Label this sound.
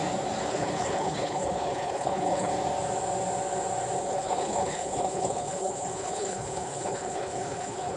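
room tone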